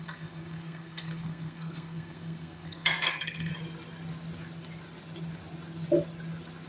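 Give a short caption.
A metal spoon stirring a pan of fish, mung beans and greens simmering in broth, with several sharp clinks of metal on the pan.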